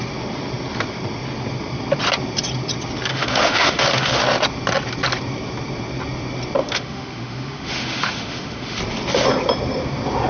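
Hands handling food at a table: crinkling aluminium foil and rustling lettuce, with light clicks of utensils against a steel plate. These come in scattered short bursts, busiest about three and a half to four and a half seconds in, over a steady low background hum.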